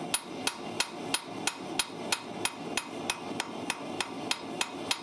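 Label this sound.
hammer on anvil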